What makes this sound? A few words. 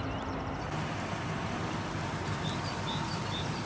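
ambience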